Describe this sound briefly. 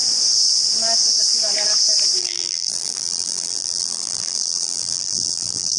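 A loud, steady, high-pitched chorus of forest insects, droning with a slight pulse.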